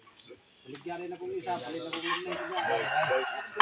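A rooster crowing, one long call, with people talking in the background; a sharp knock near the end.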